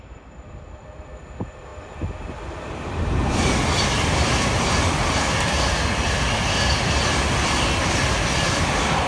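Thameslink Class 700 electric multiple unit running past close along the platform: the rush of its wheels on the rails comes up about two and a half seconds in and then holds loud and steady.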